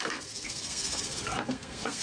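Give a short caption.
Metal utensils clinking and scraping against a pan and dishes as pasta is served, in a string of separate sharp clinks.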